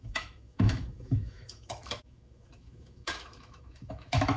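Metal ladle clinking and knocking against a glass pitcher and glass as lemonade is ladled over ice: a string of separate clinks, the loudest about a second in, with a quick cluster near the end.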